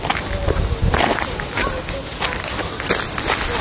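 Footsteps of a person walking outdoors, an irregular series of short steps and scuffs.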